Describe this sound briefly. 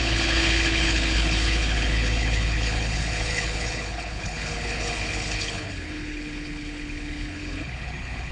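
Cat 259D compact track loader's diesel engine running as the machine drives about, its engine speed rising and falling several times.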